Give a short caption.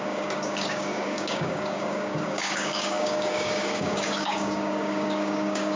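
Shallow bathwater lightly splashing and dripping as a toddler paddles her hands in the bath, in scattered small splashes with a few louder ones. A steady low hum runs underneath.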